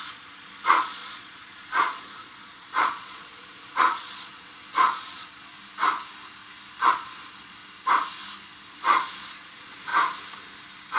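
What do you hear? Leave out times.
Sound-equipped H0 model steam locomotive playing steam exhaust chuffs through its small speaker.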